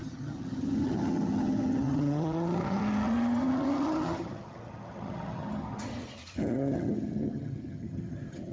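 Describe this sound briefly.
High-performance supercar engines, a succession of cars including a Ford GT, an Aston Martin Vantage and a Ferrari Enzo, revving and accelerating hard with the engine pitch climbing and falling through the gears.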